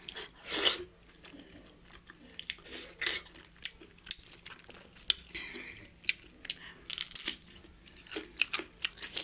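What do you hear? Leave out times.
Close-up chewing and wet mouth smacks of someone eating with their hand.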